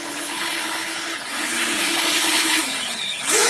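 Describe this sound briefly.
Parrot Anafi quadcopter's propellers buzzing, the pitch wavering up and down as the drone manoeuvres low and comes in to land.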